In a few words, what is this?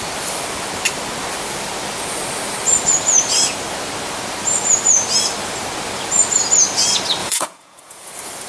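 crossbow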